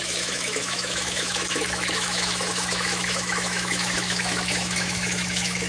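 Water trickling and splashing steadily into a goldfish tank, with bubbles breaking at the surface, over a steady low electric hum.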